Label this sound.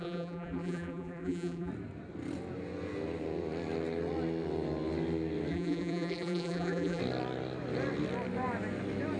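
motorcycle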